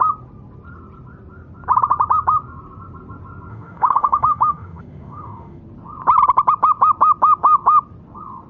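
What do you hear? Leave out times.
Zebra dove (perkutut) cooing.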